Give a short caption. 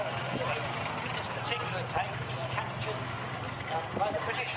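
Tiger I tank's Maybach V12 petrol engine running as the tank drives around the arena.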